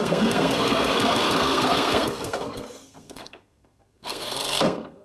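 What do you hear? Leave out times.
Electric starter motor cranking a Briggs & Stratton Intech 6.5 overhead-valve engine.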